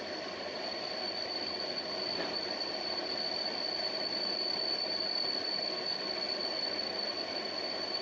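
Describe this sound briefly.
Passenger train running along the track, heard from inside the rear of the last carriage.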